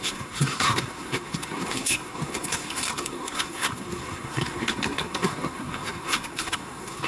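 Irregular light clicks, taps and scrapes of plastic and metal parts being handled on an opened LCD TV's sheet-metal chassis, as its protective frame is lifted off and the flat ribbon cables are moved.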